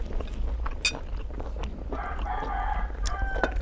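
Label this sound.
rooster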